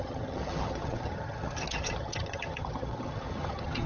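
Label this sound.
fishing reel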